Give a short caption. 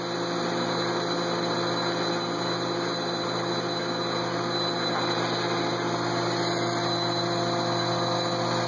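Bedini SSG pulse motor running, its coil pulsing to keep the magnet rotor turning.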